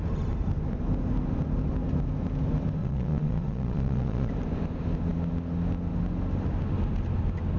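In-cabin sound of a 1999 Renault Laguna's 1.6-litre 16-valve four-cylinder petrol engine running steadily at moderate revs, around 2,500–3,000 rpm, while the car cruises, with road noise underneath.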